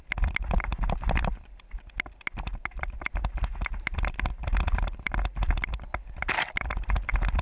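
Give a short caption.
Mountain bike rattling and clattering as it descends a rough dirt singletrack: dense, irregular knocks from the frame and parts jolting over the ground, over a constant low rumble.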